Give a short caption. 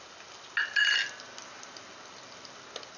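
Whole spices (coriander seeds, urad dal, fenugreek, cumin and dried Byadgi chillies) frying in hot coconut oil in a stainless steel pot: a faint steady sizzle broken by about ten short sharp clinks of a spoon against the steel as the ingredients are tipped in.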